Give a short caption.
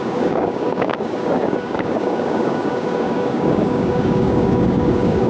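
Steady machinery hum of docked cruise ships, with a faint held tone, under wind buffeting the microphone.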